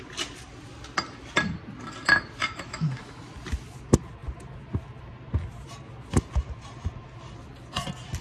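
Metal hand tools clinking and knocking: irregular sharp clinks of wrenches being handled, one louder than the rest about four seconds in, over a steady low hum.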